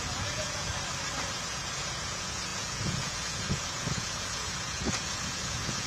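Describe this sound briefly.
Steady low rumble of diesel construction machinery (backhoe loader and crane) running on a building site, with a few short knocks.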